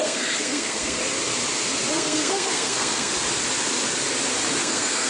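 Steady rushing of a small waterfall pouring into a stream pool, an even hiss of falling water.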